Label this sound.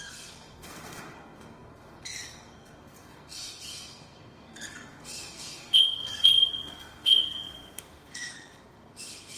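parrot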